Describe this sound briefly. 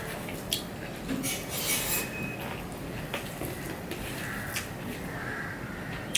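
Fingers mixing rice with fried water lily stems on a stainless steel plate: soft squishing with scattered short clicks and scrapes against the metal.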